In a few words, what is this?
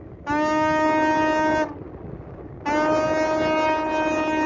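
ship horn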